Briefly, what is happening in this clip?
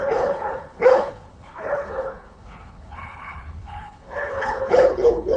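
Dogs barking and yipping in short bursts.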